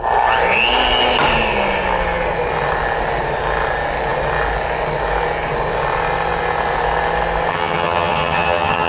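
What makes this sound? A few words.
hand mixer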